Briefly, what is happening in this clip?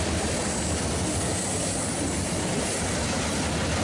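Cars of a BNSF mixed freight train rolling past at a steady pace: steel wheels running on the rails and the cars rattling as they go by.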